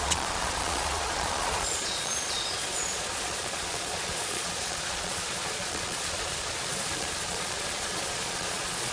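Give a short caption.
Steady rush of running stream water.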